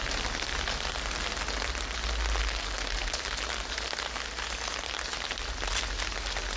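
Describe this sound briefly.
Steady rain falling, with many close raindrops tapping.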